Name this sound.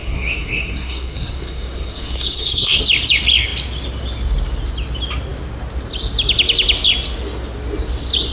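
bird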